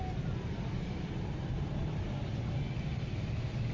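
Steady road traffic noise, a low rumble of passing vehicles.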